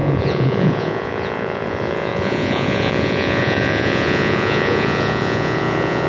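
Paramotor engine and propeller droning steadily overhead as the powered paraglider flies past, growing a little louder about two seconds in.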